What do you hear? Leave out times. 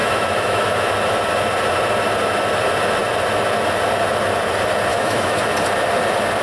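Steady in-flight rush of a Boeing 707's Pratt & Whitney JT3D turbofan engines and airflow, heard from inside the aircraft.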